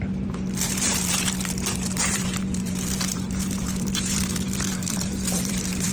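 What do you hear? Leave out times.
Paper food wrapper crinkling and rustling as fried chicken is handled on it.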